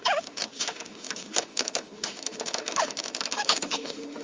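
Hands and a cloth rag handling and rubbing galvanized steel and PVC water-pipe fittings: irregular scratchy clicks and rustling, with a few short squeaks. This is the hand work of checking a leaking hot-water line at its fittings.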